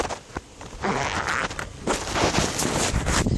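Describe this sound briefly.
Wind buffeting the microphone of a camera riding on a bicycle, with the rumble of tyres on asphalt and the rattle of the bike and mount.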